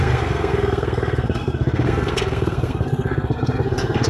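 Small single-cylinder motorcycle engine idling just after being started, a steady rapid putter, with a few sharp light clicks near the end.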